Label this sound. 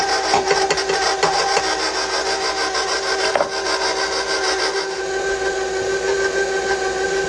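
stand mixer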